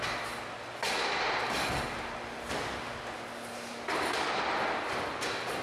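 A metal hook ladder bangs loudly against the window sills of a training tower, several sharp strikes roughly every one to two seconds. Each bang echoes in the large hall.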